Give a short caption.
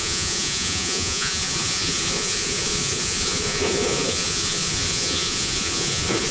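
Bathroom sink tap running steadily.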